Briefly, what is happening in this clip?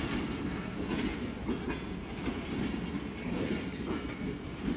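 Passenger coaches of a Pakistan Railways train rolling past, their wheels clicking over the rail joints over a steady low rumble.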